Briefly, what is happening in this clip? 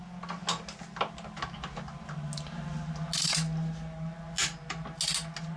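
Ratchet wrench clicking in irregular runs as cylinder head bolts are run down and seated one by one, with sharp metallic knocks and clatter of the tool on the head, over a steady low hum.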